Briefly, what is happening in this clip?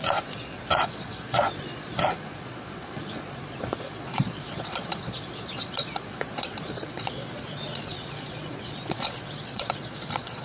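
Knife chopping herbs and garlic on a wooden cutting board.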